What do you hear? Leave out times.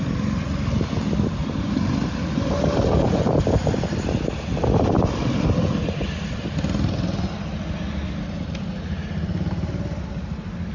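Go-kart engines running as several karts circulate the track, a steady low buzz of engine noise.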